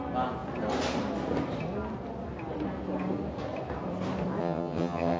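Đàn bầu, the Vietnamese monochord, plucked a few times: each single note rings briefly and dies away, with people talking over it.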